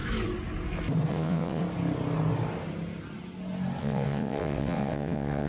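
Motor vehicle engine noise. Low road rumble from inside a moving car gives way, about a second in, to a steadier, pitched engine hum.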